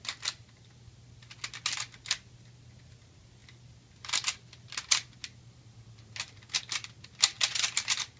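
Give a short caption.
A 3x3x3 speedcube being solved fast by hand, its layers clicking and clacking in quick flurries of turns with short pauses between, ending in a louder knock.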